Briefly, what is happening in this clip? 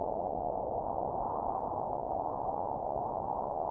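Steady rushing noise, filtered into a narrow mid-pitched band, as a sound-design drone.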